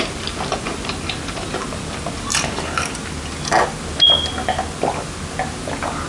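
Mostly near silence, with a few faint mouth clicks and a soft swallowing sound as a drink is sipped from a plastic cup, the loudest click about three and a half seconds in. A brief thin high tone follows just after.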